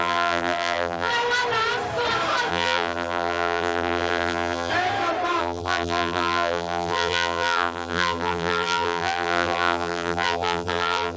Former president is a speech, Sony ECM-MS907, Sony Hi-MD MZ-RH1
26 June 2010, 17:35